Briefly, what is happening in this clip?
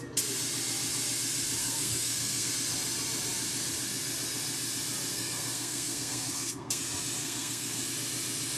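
Gravity-feed spray gun spraying primer onto a boat hull: a steady loud hiss of compressed air and atomised paint, over a steady low hum.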